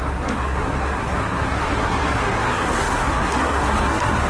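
Steady outdoor background noise, mostly a low rumble with a few faint ticks.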